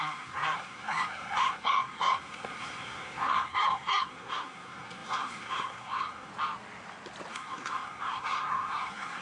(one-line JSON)
{"title": "Almada, Portugal - Ducks", "date": "2017-04-14 17:18:00", "description": "Ducks and swans @ garden, Almada. Recorded with Zoom H6 XY stereo mic.", "latitude": "38.66", "longitude": "-9.17", "altitude": "12", "timezone": "Europe/Lisbon"}